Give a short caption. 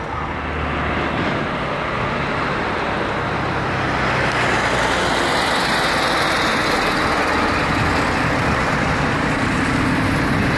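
Road traffic.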